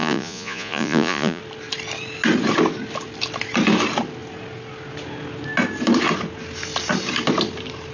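A spoon stirring in a metal cooking pot, knocking and scraping against the pot in short clusters about every second or so. A steady low hum runs underneath.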